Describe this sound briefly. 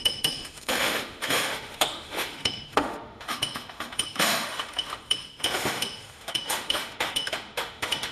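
Rapid, irregular clanks, knocks and clinks of metal stage poles, stands and props being taken down and packed away, with a faint steady high tone underneath.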